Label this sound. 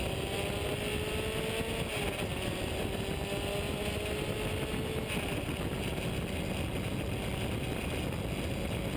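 race car engine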